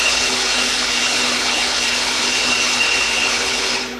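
Small handheld leaf blower running at full speed with a steady high whine, blowing sheetrock dust off freshly finished walls. It starts at once and winds down about four seconds in.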